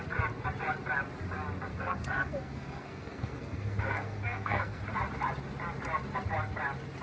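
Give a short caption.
Market-stall ambience: people talking close by in a language the recogniser did not transcribe, over a low, steady engine hum that shifts pitch now and then.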